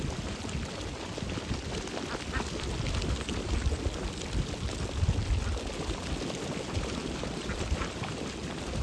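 A flock of domestic ducks dabbling and splashing in shallow water, with scattered quacks and short wet clicks, over a low, uneven rumble.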